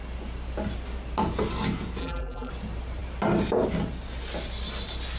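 Pine boards of a small birdhouse box being handled on a plywood workbench: a few light wooden knocks and scrapes, two of them close together about halfway through.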